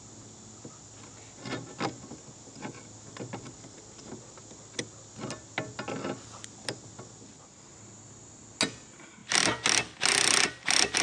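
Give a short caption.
Scattered metal clicks and clinks of locking pliers and hand tools on the rusty parts of a Manley mechanical floor jack being taken apart.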